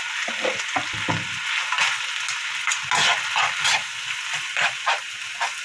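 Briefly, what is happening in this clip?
Kimchi fried rice with diced ham sizzling in a frying pan while being stirred and turned with a plastic spoon and a metal spoon, with frequent irregular scrapes and taps of the spoons against the pan.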